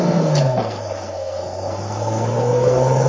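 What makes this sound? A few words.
truck engine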